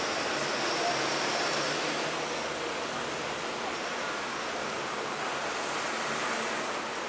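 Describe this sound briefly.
Hong Kong double-deck electric tram running along the street, heard from the upper deck: a steady rumble of the wheels on the rails and the car body rattling.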